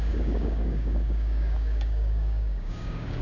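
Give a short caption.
Heavy diesel engine noise from a small tandem asphalt roller and passing highway truck and car traffic: a steady low drone.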